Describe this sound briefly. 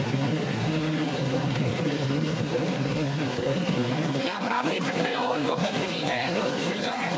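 Potato washing-and-peeling machine running with a batch of potatoes and water in its drum: a loud, steady motor hum with the load churning inside.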